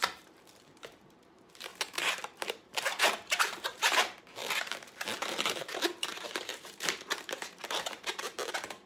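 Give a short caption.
Long purple latex modelling balloon being handled and twisted by hand.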